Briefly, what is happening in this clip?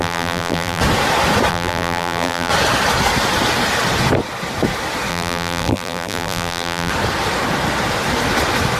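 Road noise heard inside a moving car's cabin: a steady rumble of tyres and engine, broken by three short, sharp thumps.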